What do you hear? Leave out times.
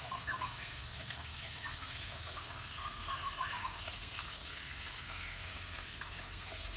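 Outdoor forest ambience.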